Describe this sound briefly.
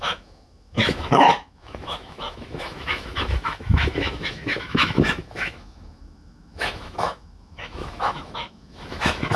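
French bulldog playing wildly in a fit of the zoomies: quick, busy panting and breathy noises.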